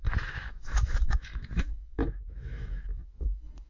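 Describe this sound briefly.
Plastic drink bottle crackling in the hands as its screw cap is twisted off.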